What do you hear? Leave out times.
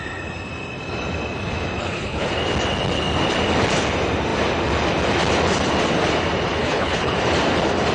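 R160 subway train's propulsion whining in steps that rise in pitch as it gathers speed.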